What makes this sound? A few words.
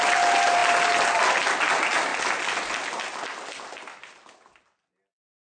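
applause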